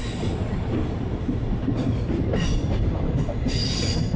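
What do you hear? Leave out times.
Glacier Express metre-gauge train running on the rails with a steady rumble.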